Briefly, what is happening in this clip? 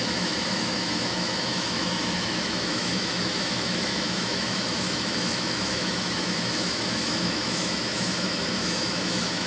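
Spray-booth extractor fan running with a steady whir and low hum, with the airbrush's air hissing on and off.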